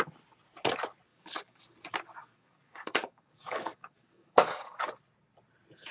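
Paper and sticker sheets being handled: about seven short, separate rustles and swishes as sheets are slid and flipped over.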